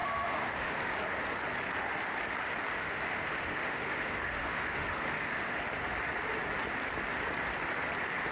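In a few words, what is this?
applause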